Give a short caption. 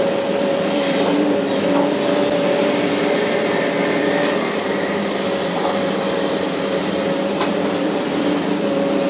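Hitachi 850LC excavator's diesel engine and hydraulics working under load, heard from inside the cab: a steady drone with a constant whine that swells and eases as the bucket moves.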